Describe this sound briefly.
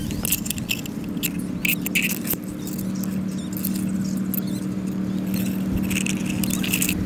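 Scattered scraping and rustling of dry brush and line as hands work at the water's edge, over a steady low hum.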